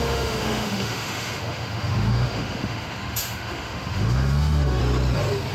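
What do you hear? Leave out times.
Heavy construction machine's diesel engine running.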